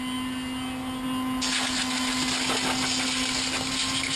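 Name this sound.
air blowgun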